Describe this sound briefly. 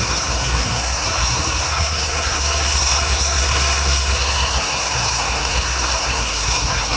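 Pen-style mini polisher's small electric motor running, its foam pad buffing car paint.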